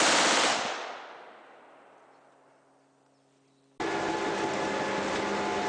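A short burst of automatic fire from a FAMAS 5.56 mm assault rifle, so loud it overloads the recording, with its echo dying away over about three seconds. About three and a half seconds in, a loud steady drone begins.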